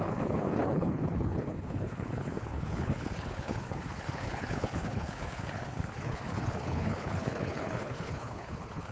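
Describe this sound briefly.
Wind buffeting the microphone over the rolling noise of an Enertion Raptor 2 dual hub-motor electric skateboard at speed on a track surface.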